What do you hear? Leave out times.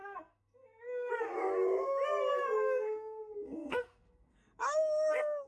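Two Alaskan Malamutes, an adult and a puppy, howling together.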